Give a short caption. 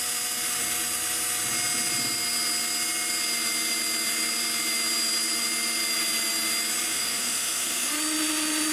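Cordless battery drill driving a lathe toolpost drill spindle, centre drilling a brass workpiece.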